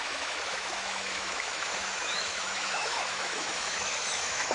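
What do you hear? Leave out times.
Shallow rocky stream running steadily over stones, a constant rushing of water.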